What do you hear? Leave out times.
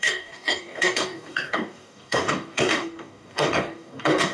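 Metal clicking and ratcheting on a milling machine's spindle as the tap is taken out and a counterbore is fitted. A few light clicks come first.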